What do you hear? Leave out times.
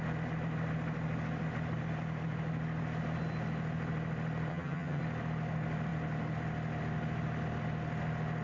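Engine of a ride-on miniature railway locomotive running steadily under way, a constant hum.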